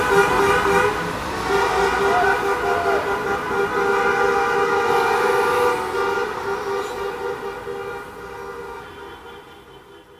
st. gallen, turkish soccer fans celebrating
after soccer game, won 3:2 against czechoslovakia. 2 cars with turkish guys passing by. recorded at about 11 p. m., june 15, 2008. - project: "hasenbrot - a private sound diary"